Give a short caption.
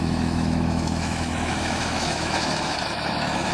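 Engine-driven chaff cutter (forage chopper) running steadily: a continuous engine drone with a broad rushing noise over it.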